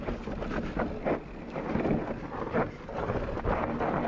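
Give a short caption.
Mountain bike descending a rough trail at speed: tyres rolling and skidding over dirt and rock, with the bike rattling and knocking over bumps and wind buffeting the microphone.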